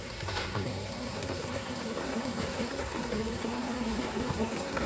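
Pork ribs boiling hard in an uncovered pan, the cooking water bubbling steadily as it reduces, over a constant low hum.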